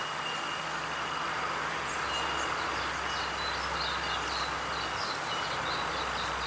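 Steady outdoor background hiss with the low rumble of a distant vehicle, which builds about half a second in and eases near the end. Faint, short, high chirps repeat through the middle.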